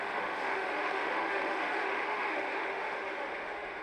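A large audience applauding steadily, the clapping beginning to die away near the end.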